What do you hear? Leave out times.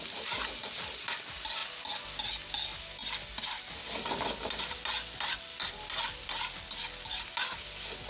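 Food frying in a metal wok, sizzling.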